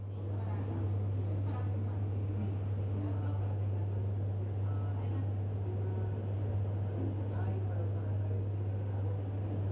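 A steady low hum under a background of noise, with faint indistinct voices.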